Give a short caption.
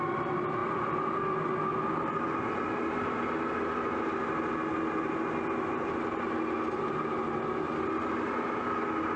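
Case 1150M bulldozer's diesel engine and drive running hard under load, heard inside the cab.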